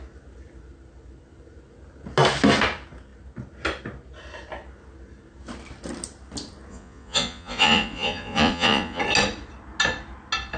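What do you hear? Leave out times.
Plates and bowls clattering and clinking as they are set into a dishwasher's wire rack: a string of irregular knocks and clinks.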